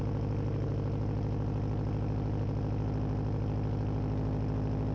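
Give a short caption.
Subaru WRX's turbocharged flat-four idling steadily and loud just after a cold start, through a fully straight-piped 3-inch exhaust: catless downpipe, no resonator or mufflers, quad tips.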